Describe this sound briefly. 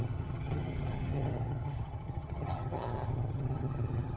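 Bajaj Dominar's single-cylinder engine running at low speed as the motorcycle creeps along at walking pace.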